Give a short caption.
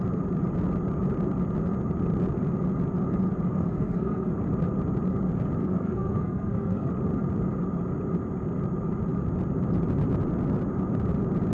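Steady wind and road rumble picked up by an action camera on a moving bicycle on asphalt.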